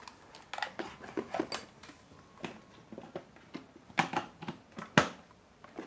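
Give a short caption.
Plastic case of an AC power adapter being pressed shut and handled on a tray: a string of irregular clicks and knocks.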